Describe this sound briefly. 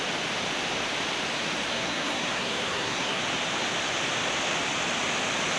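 Waterfall, a steady rush of falling water.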